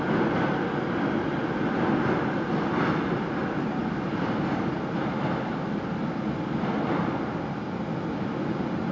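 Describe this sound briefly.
Seoul Line 5 subway train heard from its cab.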